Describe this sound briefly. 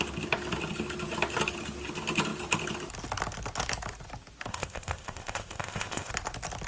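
Fast typing on a succession of keyboards.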